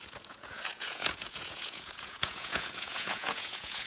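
Clear plastic shrink wrap crinkling and tearing as it is peeled off a Blu-ray case, with two sharp clicks about a second and two and a half seconds in.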